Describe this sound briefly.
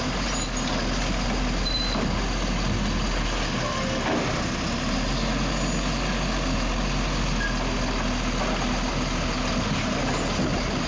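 Peterbilt 320 garbage truck with a Labrie Automizer body, its diesel engine running with a steady low hum, and a few short air hisses and faint squeaks.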